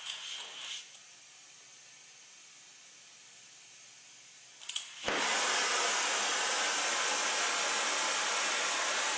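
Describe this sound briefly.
Oxy-acetylene torch with a rosebud heating tip.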